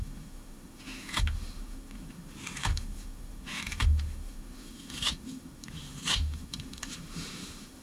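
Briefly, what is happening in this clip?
Carving knife whittling a small block of wood.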